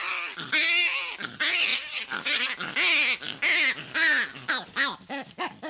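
Vervet monkey screaming: a loud run of arching squeals, about two a second, coming faster near the end.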